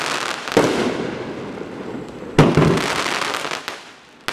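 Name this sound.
fireworks cake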